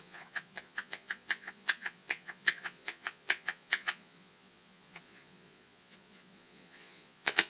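Keys of a computer keyboard pressed in a quick run of sharp clicks, about five a second, for some four seconds, then two quick presses near the end.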